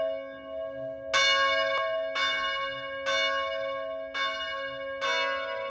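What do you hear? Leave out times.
Church tower bells ringing, each stroke hanging on with a long hum.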